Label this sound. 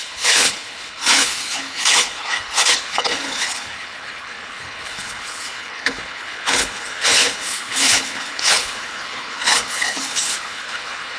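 bark scraping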